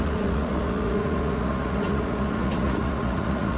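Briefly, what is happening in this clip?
Tractor engine running steadily, powering a sawmill through its PTO.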